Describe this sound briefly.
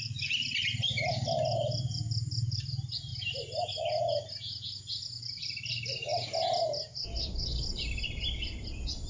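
Ambient insects trilling in a steady rapid pulse.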